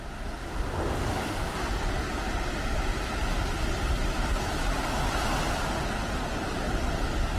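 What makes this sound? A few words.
sea waves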